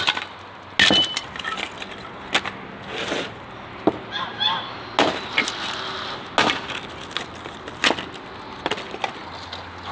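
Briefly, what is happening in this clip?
A hatchet splitting dry firewood into kindling on a concrete slab.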